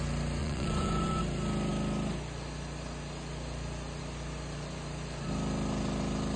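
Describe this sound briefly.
Engines running steadily, their note stepping up and down several times as load changes.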